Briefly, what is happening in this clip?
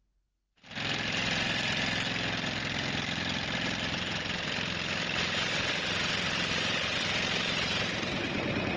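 Outboard motors of small fishing boats running steadily under way.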